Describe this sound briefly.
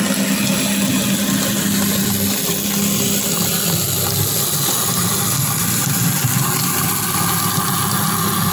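Model locomotive's small electric motor (a 1970s Arnold steam-loco chassis under a diesel body) running as it moves a rake of model coal wagons: a steady low hum with a few light clicks from the wheels on the track.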